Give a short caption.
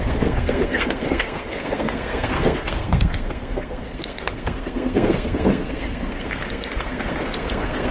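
Loaded mountain bike ridden over a dirt singletrack: a steady low rumble on the microphone with frequent short knocks and rattles from the bike and its bags as it goes over bumps.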